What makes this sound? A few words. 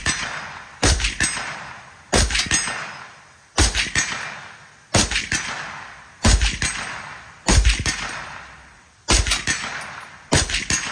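rifle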